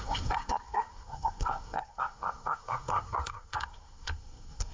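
A dog whining in a quick run of short, high whimpers that bend up and down in pitch, with a few sharp clicks mixed in.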